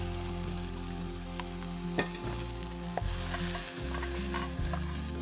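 Sautéed zucchini sizzling in a frying pan as it is stirred with a wooden spatula, with a few sharp clicks of the spatula against the pan. In the second half, the pieces are tipped and scraped out of the pan into a stainless steel bowl.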